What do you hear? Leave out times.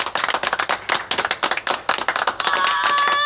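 Audience applauding with many hands clapping.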